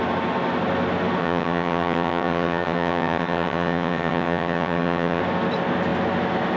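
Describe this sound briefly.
Vintage EMD-engined diesel-electric locomotives, Victorian Railways S303 leading, working hard as they drag a loaded grain train up a steep grade at a crawl, close to stalling.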